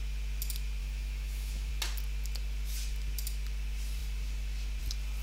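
A few faint computer mouse clicks over near-silent room tone with a low steady hum.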